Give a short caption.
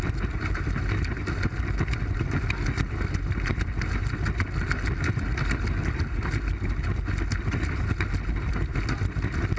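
Steady low rumbling noise aboard a moving pedal boat: water churning and wind buffeting the camera, without a break.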